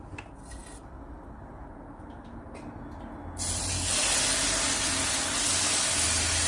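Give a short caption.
Crêpe batter hitting a hot, lightly oiled non-stick frying pan.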